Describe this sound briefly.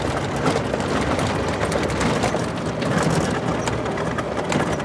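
Road noise inside a Toyota Tundra pickup's cab driving on dirt and gravel roads: the tyres on the gravel and the engine make a steady noise.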